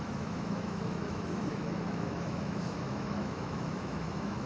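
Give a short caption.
Steady background noise, a continuous low hum with hiss, picked up by the microphone.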